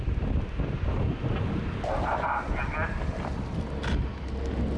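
Steady rumbling wind noise buffeting a helmet-mounted microphone, with a brief voice about two seconds in.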